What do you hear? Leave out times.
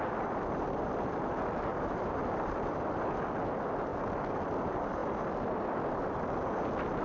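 Wind buffeting the microphone of a bicycle speeding downhill: a steady, loud rushing noise that does not let up.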